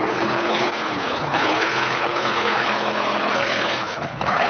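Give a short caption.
Mega mud truck engine revving hard in repeated surges.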